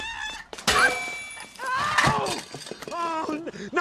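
A sharp crash with shattering glass about a second in, among high wordless screams and cries.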